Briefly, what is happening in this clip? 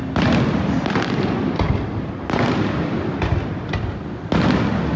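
Beach fireworks display.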